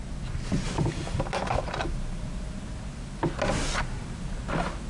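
Handling noise from blister-packed die-cast toy cars on their cardboard cards: a scattering of light, sharp plastic clicks with brief rustles, the clearest about one and a half seconds in and around three and a half seconds.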